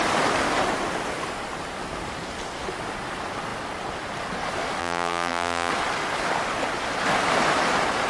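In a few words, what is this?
ocean waves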